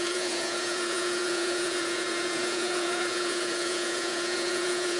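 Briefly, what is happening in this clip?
Shop vac running steadily, pulling air through a Dust Deputy cyclone dust separator: a constant motor whine over an even rush of air.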